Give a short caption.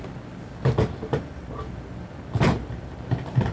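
Sharp clacks and knocks of seasoning bottles and containers being handled and set down on a table.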